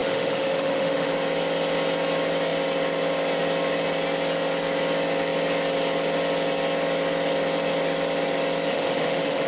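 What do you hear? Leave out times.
Fully automatic polarizer film laminating machine running with a steady, unchanging mechanical hum of several even tones.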